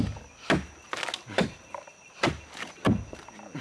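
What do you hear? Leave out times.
Hand chopping tools striking into a large felled hardwood log as it is hollowed into a dugout canoe: about nine sharp thunks at an uneven pace, two men chopping at once.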